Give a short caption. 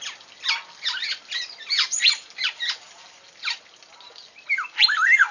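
Black-naped oriole calling in bursts of quick, sweeping, chattering notes.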